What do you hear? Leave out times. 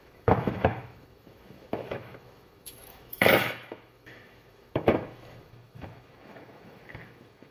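Cardboard pizza box and plastic-windowed toy box being handled, with irregular knocks and rustles.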